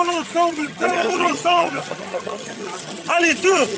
Avenue de Flandre, Paris, France - Flea market sellers [Avenue de Flandre]
Vide grenier brocante Avenue de Flandre.traveling.Pas cher.2 Euros les cds.
voix des vendeurs.Ambiance de rue.Traveling.
Walking across a Flea market Avenue de Flandre.Sellers'voices.street ambiance.Traveling.
/Binaural recording using roland cs10-em pluged into zoom h4n